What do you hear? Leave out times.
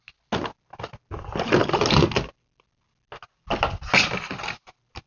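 Christmas wrapping paper being ripped and crumpled off a gift box, in two bouts of tearing and rustling.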